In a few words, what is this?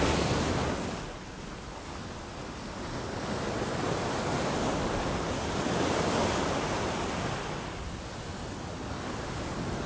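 waves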